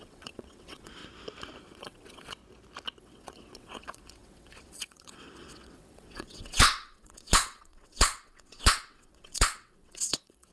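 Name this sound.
chewing gum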